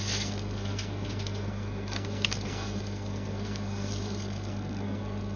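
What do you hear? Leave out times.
A plastic bag and paper wrapping rustling and crinkling in hands, in short irregular bursts, over the steady low hum of a moving Shinkansen cabin.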